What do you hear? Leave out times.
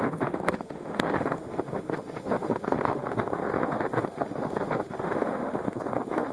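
Gusty wind buffeting the microphone, a loud rumbling noise that rises and falls unevenly.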